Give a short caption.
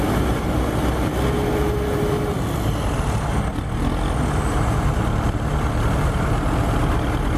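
Four-cylinder diesel engine of a 1995 JCB 214S backhoe loader running steadily while the machine's outriggers and backhoe are worked and it moves off.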